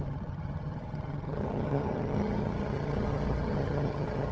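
BMW G310 GS single-cylinder motorcycle engine heard from on the bike at low speed, revving up about one and a half seconds in and then holding a steady pitch.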